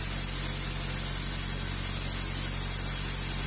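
Fishing boat's engine running steadily under way, a low even drone, with a constant hiss of wind and water rushing past the hull.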